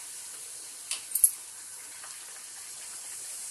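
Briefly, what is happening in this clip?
Buckwheat-flour puris deep-frying in hot ghee in an iron kadai: a steady sizzle.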